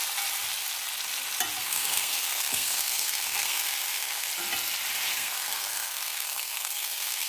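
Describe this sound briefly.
Chicken chukka sizzling as it roasts in oil in a kadai, stirred and scraped with a metal spatula, with scattered clinks of the spatula on the pan.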